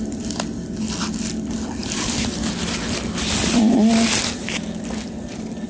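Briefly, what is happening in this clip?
Soft crunching of raw cornstarch being chewed, with a little handling of the cardboard box, over a steady low hum.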